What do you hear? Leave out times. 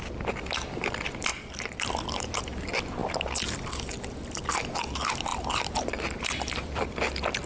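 A person eating a cheeseburger and French fries, close-miked for ASMR: biting, crunching and chewing, with many irregular crisp crackles throughout.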